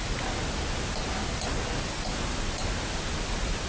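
About five faint computer-mouse clicks, spaced roughly half a second apart, over near silence while a map is zoomed in.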